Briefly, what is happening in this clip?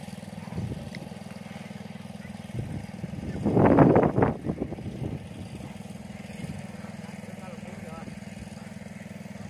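A small engine running steadily with a low hum.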